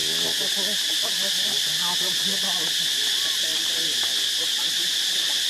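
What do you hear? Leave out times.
Steady insect chorus: an even, high-pitched drone that holds at one level without a break.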